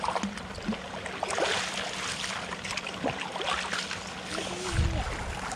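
Water splashing and sloshing as bowlfuls of pool water are scooped up and poured over a bathing Asian elephant's back, in irregular splashes with the biggest about one and a half seconds in.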